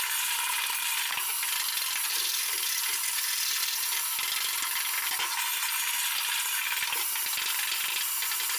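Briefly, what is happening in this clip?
Vacuum cleaner running steadily.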